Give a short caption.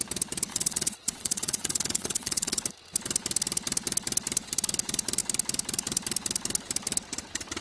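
LEGO Power Functions electric motor driving the plastic gears and spinning rotors of a LEGO Technic helicopter model, with a dense, rapid rattle over a steady hum.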